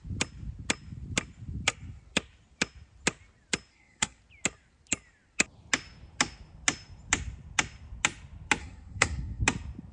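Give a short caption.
Hatchet being used as a hammer to drive long nails into wooden chair-frame poles.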